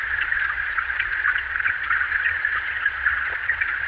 Vilnius, Lithuania, listening to underwaters
hydrophones in the river Vilnia
Vilniaus miesto savivaldybė, Vilniaus apskritis, Lietuva